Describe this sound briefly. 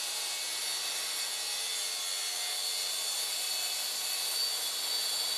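Clicks and knocks as a Makita track saw is handled and set on its aluminium guide rail.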